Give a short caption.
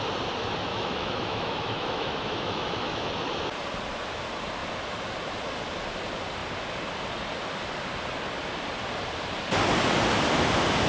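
Steady rush of falling water from a waterfall.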